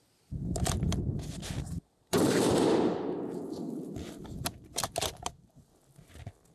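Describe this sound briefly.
A .308 rifle shot from the short 9.5-inch-barrelled Black Creek Labs TRX Bronco 'Howitzer'.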